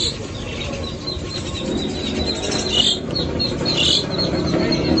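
Three short high-pitched chirping calls, one at the start and two about a second apart near the end, over a steady low background din and a faint, fast high ticking.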